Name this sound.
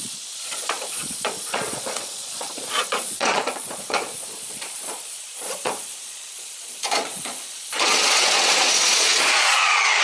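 reciprocating saw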